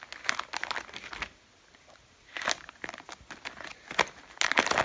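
Clear plastic sleeve pages of a card binder crinkling as they are handled and turned, in several short bursts of crackling, the loudest near the end.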